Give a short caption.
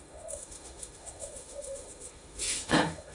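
Seasoning shaken from a plastic flip-top shaker jar over cauliflower in a stainless steel pan, a faint hiss of falling granules.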